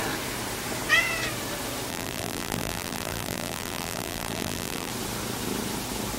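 A cat meowing in a tiny, high-pitched voice: two short meows, one right at the start and a second, falling slightly in pitch, about a second and a half later.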